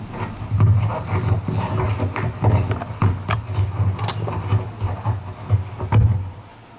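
Microphone on a stand being handled and repositioned: a run of irregular thumps, bumps and clicks through the mic, stopping about six seconds in.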